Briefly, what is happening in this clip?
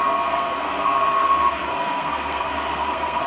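Metal lathe running steadily while the cutting tool faces down a step on a large spinning metal disc, shedding long stringy chips.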